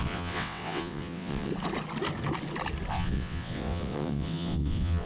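Small waves slapping and sloshing against the side of an aluminium boat's hull as a run of short, irregular splashes.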